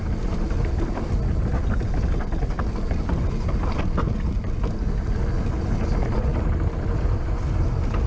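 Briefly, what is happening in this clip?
Wind buffeting the microphone of a handlebar-mounted camera on a moving mountain bike, over the steady rumble of its tyres rolling on a dry dirt trail.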